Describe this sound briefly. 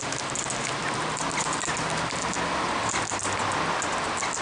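Parrots feeding on seed: many short, sharp clicks and taps at irregular intervals from beaks and feet.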